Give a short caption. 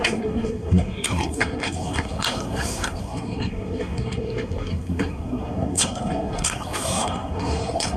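Close-up eating sounds: a person chewing mouthfuls of dhido and mutton curry eaten by hand.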